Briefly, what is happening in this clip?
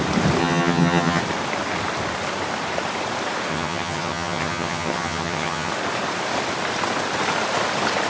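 Heavy rain falling steadily on trees and the ground, an even hiss.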